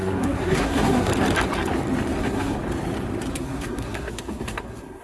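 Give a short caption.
Renault Supercinco Campus engine and road noise heard from inside the cabin, easing off and growing quieter as the car slows, with a few sharp knocks.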